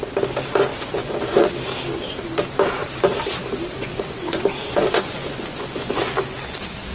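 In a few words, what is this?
handling noise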